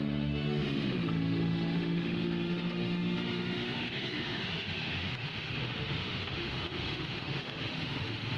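A motorbike engine passing close on a wet road: its pitch drops as it goes by about half a second in, and it fades over the next few seconds. Then comes a steady hiss of tyres on the wet street, with another motorbike coming by near the end.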